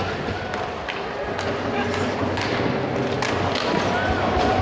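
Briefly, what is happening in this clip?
Ice hockey arena game sound.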